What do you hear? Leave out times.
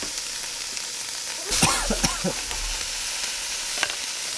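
Halved southern rock lobster basted in butter sauce sizzling on a hot barbecue grill plate: a steady frying hiss with scattered short knocks and scrapes.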